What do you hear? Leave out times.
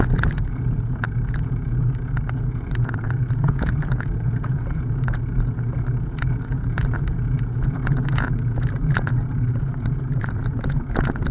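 Bicycle riding over a dirt and gravel track: a steady low rumble of tyres and wind on the microphone.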